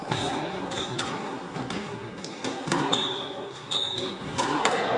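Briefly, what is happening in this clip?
A squash rally.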